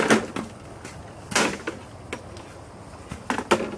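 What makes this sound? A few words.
dry brush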